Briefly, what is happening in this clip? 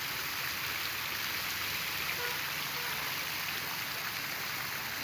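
Fountain jets and a curtain of water streams splashing steadily into a shallow pool, making a constant hiss.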